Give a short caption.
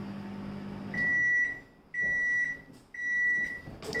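LG microwave oven ending its cycle: the low running hum dies away.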